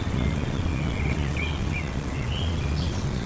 long grass rustling in the wind, birds, sound of cars and motorcycles from the nearby road
the city, the country & me: may 8, 2011
Germany, 8 May 2011, 10:35